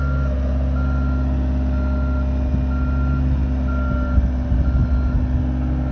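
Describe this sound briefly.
Cat skid steer loader's diesel engine running steadily as it works a dirt pile.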